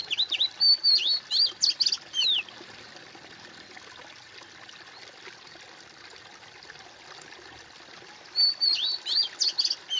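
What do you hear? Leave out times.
Steady trickling stream water.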